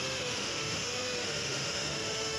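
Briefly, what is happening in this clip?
Heavy construction machinery running steadily: a continuous engine drone with a strong high hiss over it, its tone shifting slightly a couple of times.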